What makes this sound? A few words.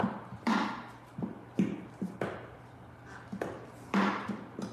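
plastic containers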